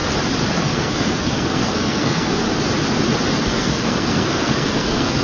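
Steady rush of fast-flowing water churning through a channel.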